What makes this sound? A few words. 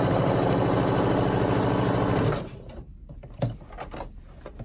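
sewing machine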